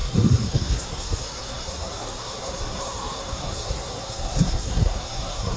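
Crickets trilling steadily in high, even tones, with low wind rumble on the microphone near the start and again near the end.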